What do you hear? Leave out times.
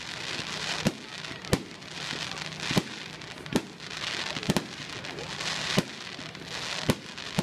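Fireworks display.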